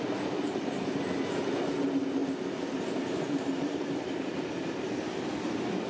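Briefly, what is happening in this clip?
NSW 36 class steam locomotive 3642 and its 1930s heritage carriages running past close by: a dense rumble and clatter of wheels on the rails.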